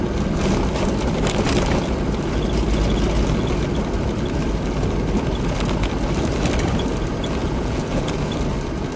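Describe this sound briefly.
Four-wheel-drive vehicle driving on a gravel road: steady engine and tyre-on-gravel noise, with a few sharp knocks.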